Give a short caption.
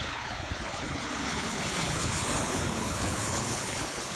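Twin-engine jet airliner on final approach passing low overhead with its gear down.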